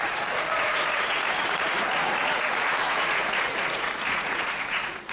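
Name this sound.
applause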